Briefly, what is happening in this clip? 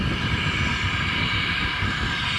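Victorian 0-4-0 saddle tank steam locomotive No. 1340 'Trojan' running past with a vintage coach.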